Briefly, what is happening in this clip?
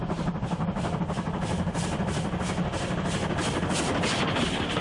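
GWR 57xx-class pannier tank steam locomotive 5764 working hard with a train.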